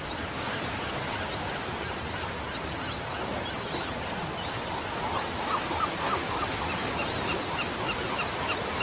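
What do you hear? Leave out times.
Small sea waves washing onto a sandy beach, a steady rush of surf.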